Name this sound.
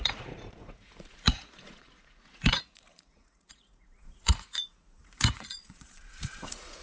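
impact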